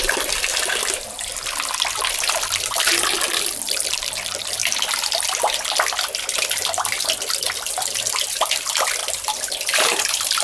Espace culturel Assens, Brunnen
Espace culturel Assens, alter Brunnengeschichten neben zeitgenössischer Kunst.
2 October 2011, 12:38